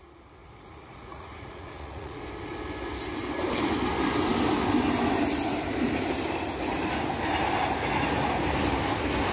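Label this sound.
freight train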